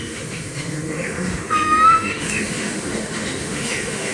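A bird calling outdoors: one flat, ringing call about two seconds in, with faint chirps around it over a low background hiss.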